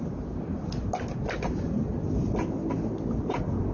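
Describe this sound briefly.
Handling noise from a collapsible mesh fish trap being worked on by hand: rustling nylon netting and a handful of irregular light clicks from its frame and fittings, over a low rumble.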